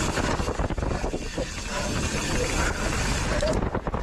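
Wind buffeting the camera microphone over the rumble of knobby tyres on dirt and leaves, as a downhill mountain bike descends fast with a steady clatter of small rattles and knocks from the bike over the rough trail.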